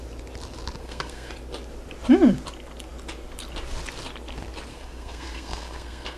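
Close-miked chewing of a mouthful of lettuce-topped ground-beef casserole: many small wet mouth clicks and soft crunches. There is a short hummed sound about two seconds in.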